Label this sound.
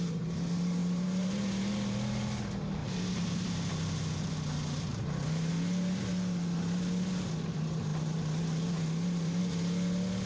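race car engine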